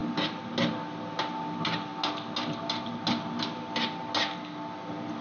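Repeated sharp knocks, irregular at about two a second, with a pause of a second or so near the end, over a steady machine hum.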